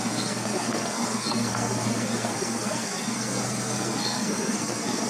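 Steady outdoor background of hiss and low hum, with a few faint, short high chirps, about three, scattered through it.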